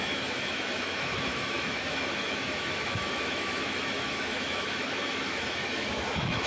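Steady mechanical background drone with faint steady tones, like a running fan. There is a light click about halfway through and a brief rustle of wire being handled near the end.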